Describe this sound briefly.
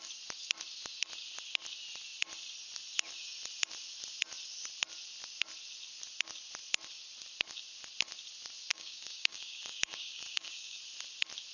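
A .22 PCP air rifle being shot again and again through a chronograph.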